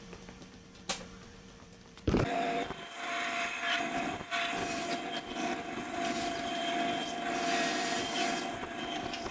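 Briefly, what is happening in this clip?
Band saw running and cutting a small block, a steady whir with the rasp of the blade in the material.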